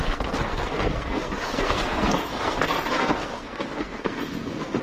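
Mountain bike ridden down a snow-covered trail: a steady rattling rush of the tyres through snow and the bike shaking over the ground.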